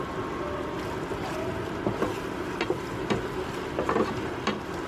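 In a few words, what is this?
stirring pan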